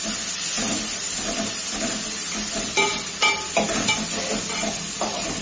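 Crushed shallots and dried red chillies sizzling as they sauté in hot oil in a metal pot, stirred with a metal spatula that scrapes the pot. There are a couple of sharper metallic clinks about halfway through.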